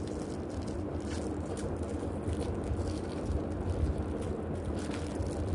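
Plastic packaging crinkling in short bursts as hands handle and pull at wrapped decoration packets, over a steady low background hum.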